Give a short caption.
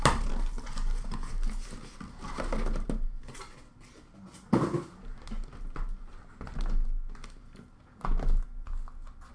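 Cardboard card boxes being handled and opened: scattered knocks, scrapes and rustles.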